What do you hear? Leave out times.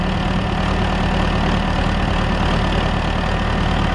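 The engine of a 1975 Case 580B Construction King backhoe running steadily as the machine is driven.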